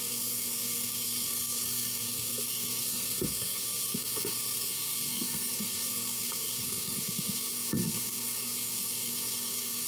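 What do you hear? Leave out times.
Cubes of beef chuck searing in hot fat in an enamelled Dutch oven: a steady sizzle.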